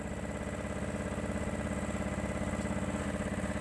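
Small single-cylinder-style boat engine on a Filipino bangka running steadily, with an even, rapid pulse.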